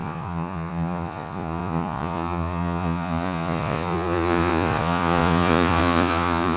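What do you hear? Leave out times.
Traffic on a busy city street.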